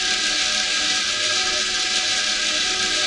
Friction - Grinding - Looped
Friction loop made from feedbacking the tails of a looped sample.